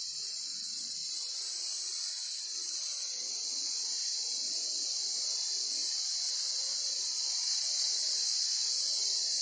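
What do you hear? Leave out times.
Bestarc BTC500DP plasma cutter, set to 50 amps, cutting through steel angle iron: a loud, steady, high hiss of the air-plasma arc.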